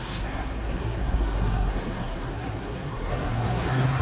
Sound effects > Vehicles
Bus coming towards mic